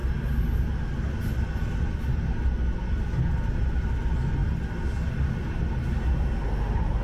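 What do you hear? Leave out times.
Bombardier M5000 tram running along its track, heard from inside the car: a steady low rumble of wheels on rail.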